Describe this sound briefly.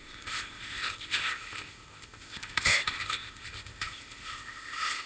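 Skis scraping and sliding slowly through snow, with a low wind rumble on the camera's microphone and several sharp knocks spread through.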